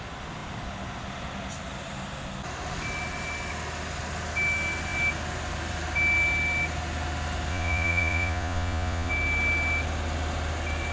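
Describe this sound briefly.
Double-drum tandem asphalt roller with its diesel engine running in a steady low drone.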